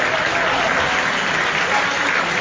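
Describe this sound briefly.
An audience applauding steadily, with voices calling out over the clapping.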